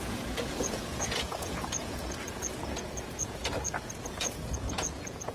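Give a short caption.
Toyota Fortuner SUV crawling slowly over a loose rocky trail: stones crunch and knock under the tyres in irregular clicks, over a low steady engine rumble.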